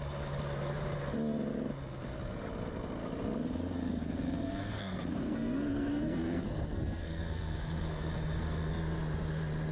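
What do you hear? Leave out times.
300 cc two-stroke enduro motorcycle being ridden hard, its engine revving up and dropping back again and again through throttle and gear changes.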